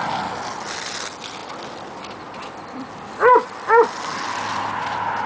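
A dog barks twice, two short high barks about half a second apart, over the steady hiss of a garden hose spraying water.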